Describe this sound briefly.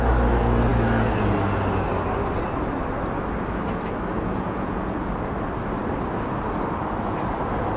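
Steady road-traffic noise from the Gwangjin Bridge roadway.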